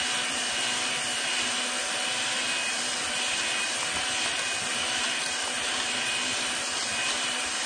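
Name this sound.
hand mixer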